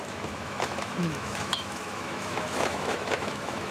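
Scattered light clicks and rustles of dried herb slices being dropped into a large steel bowl of powdered ginger mix, over steady background noise.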